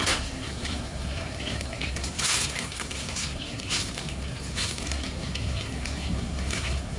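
Black plastic slotted spatula stirring rice and fried onions in broth in a stainless-steel pot, with short scrapes and knocks against the pot every second or so over a steady low cooking noise.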